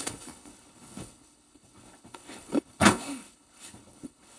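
A cardboard gift box being handled on the floor: soft rustling and a few light knocks, with one sharp knock about three seconds in.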